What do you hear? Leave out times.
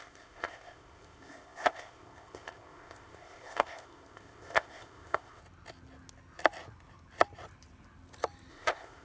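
Knife chopping on a cutting board.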